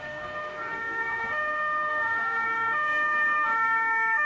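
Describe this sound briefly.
Two-tone siren of a police Volkswagen Transporter van, alternating high and low notes, getting louder as the van approaches.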